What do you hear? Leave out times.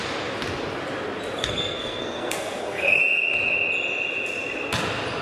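A volleyball thudding on a sports-hall floor, with a few short sneaker squeaks, echoing in the hall.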